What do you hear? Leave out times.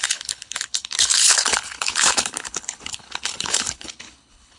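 Foil wrapper of a Pokémon TCG booster pack being torn open and crinkled by hand.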